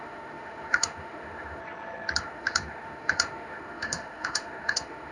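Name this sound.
computer mouse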